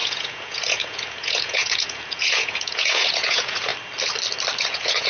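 Plastic packaging crinkling and crackling in irregular bursts as it is handled and opened by hand, loudest about three seconds in.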